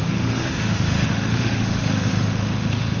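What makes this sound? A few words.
police siren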